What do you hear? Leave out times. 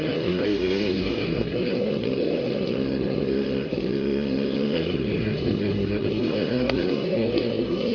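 Dirt bike engine heard up close from the bike itself, its revs constantly rising and falling as it is ridden along a rough trail.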